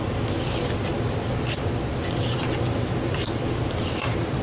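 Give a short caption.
Paper trivia cards being slid off the top of a small stack one at a time.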